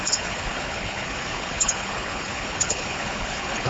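Computer mouse button clicking three times, each click a quick pair of ticks, over faint room noise.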